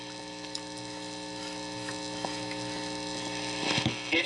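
Steady mains hum with a stack of overtones from the speaker of a 1950 Philips BX200U valve radio as it is tuned across the shortwave band. A few short crackles come through about four seconds in.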